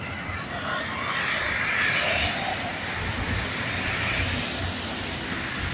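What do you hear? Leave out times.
Cars driving through a flooded street, their tyres hissing and splashing through the standing water over a low engine rumble. The hiss swells a few times as cars pass.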